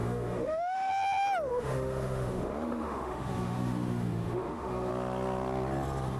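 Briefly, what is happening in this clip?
Small motorcycle engine revving up and down several times under load, the pitch climbing and dropping again.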